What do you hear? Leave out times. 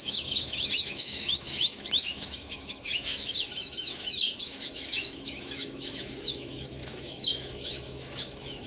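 Caged seedeater, the bird called collarín or setillero (white-collared seedeater), singing: scattered high chirps.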